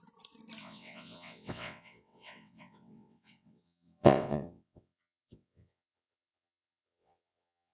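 Water poured from a stainless steel pot into a steel bowl of leaves, splashing for about four seconds. The pot is then set down with a loud metallic clank that rings briefly, followed by a few light taps.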